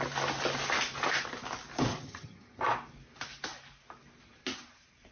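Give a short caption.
Plastic bag of Tender Quick curing salt crinkling as it is folded shut and handled.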